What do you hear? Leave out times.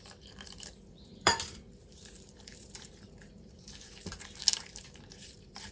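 Thick okara batter being stirred in a ceramic bowl: the utensil scrapes and knocks against the bowl's side.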